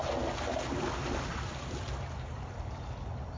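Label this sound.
water splashing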